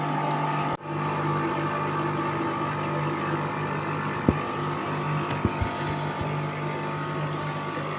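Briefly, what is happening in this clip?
Steady mechanical hum of aquarium air pumps and filters running.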